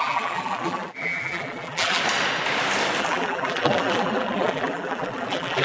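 Ice hockey play on a rink: a steady hiss of skates and arena noise, broken by several sharp knocks of sticks, puck and boards, two of them close together near the end. A short steady tone sounds for about a second near the start.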